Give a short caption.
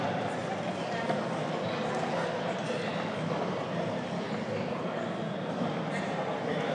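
Hubbub of many people talking at once in a large hall, a steady murmur with no single voice standing out.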